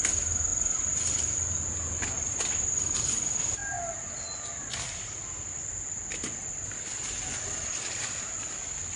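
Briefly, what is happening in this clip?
Insects droning at a steady high pitch, with scattered sharp clicks and a few short bird calls.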